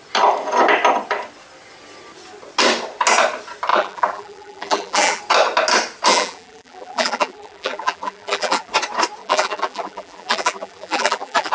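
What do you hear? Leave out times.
Steel spanners clinking and scraping on a brake line fitting as the connector is loosened, one spanner holding the line while the other turns the nut.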